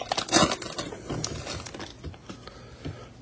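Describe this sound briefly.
A Panini Prizm basketball card pack being torn open by hand, its plastic wrapper crinkling and crackling.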